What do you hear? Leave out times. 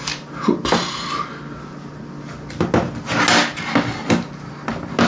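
Clicks and taps of small tools and a plastic precision-screwdriver bit case being handled on a tabletop as a bit is fitted into the screwdriver.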